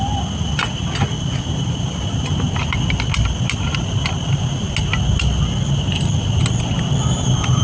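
Small, sharp metal clicks and clinks at irregular intervals: steel clamping washers and a nut being fitted by hand onto the shaft of a brush cutter's round toothed blade.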